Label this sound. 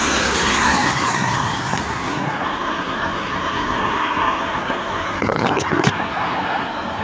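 car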